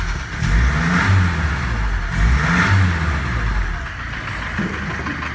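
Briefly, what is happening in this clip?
Mercedes-Benz OM611 2.2 CDI four-cylinder diesel engine: a few sharp clicks.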